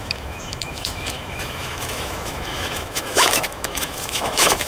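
Nylon webbing straps being pulled tight through their buckles around two short logs lashed to a pack. There is a sharp click about a second in, then two short bursts of strap sliding through the buckle near the end.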